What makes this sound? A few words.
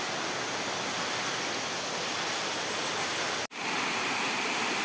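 river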